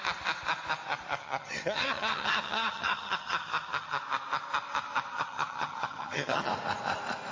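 Rapid, evenly pulsed chuckling laughter, about five pulses a second, running on for several seconds with sliding pitch.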